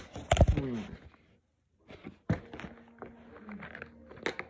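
A sudden loud thump about half a second in, then scattered clicks and knocks from plastic toy track pieces and the phone being handled on a carpet.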